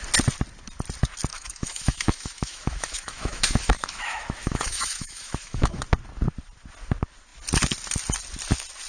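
Fiskars brush axe chopping through willow stems, a rapid, irregular run of sharp knocks and snaps of cut brush.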